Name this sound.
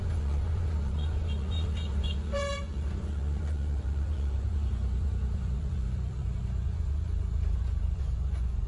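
truck engine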